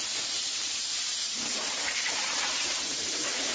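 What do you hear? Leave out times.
Steam cleaner nozzle hissing steadily as it jets steam over a car's engine bay, with no breaks.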